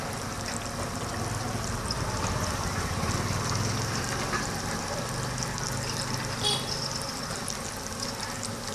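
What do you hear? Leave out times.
Steady bubbling of singaras frying in a kadai of oil, with the squelch of gram-flour batter being mixed by hand in a metal bowl.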